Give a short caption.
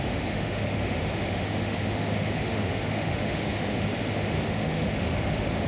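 Cessna 172's piston engine and propeller droning steadily, heard from inside the cabin during the landing approach.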